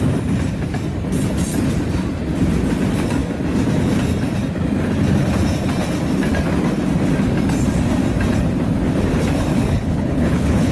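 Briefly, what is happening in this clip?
Freight train cars rolling past close by, a mix of bulkhead flatcars, tank cars and covered hoppers. Steel wheels on rail make a steady rumble, with repeated clacks as the wheel sets cross the track.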